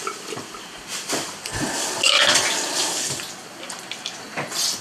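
Small clicks, taps and rustles of eating and handling tableware at a table, with a louder clatter about two seconds in.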